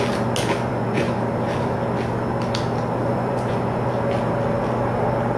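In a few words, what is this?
chewing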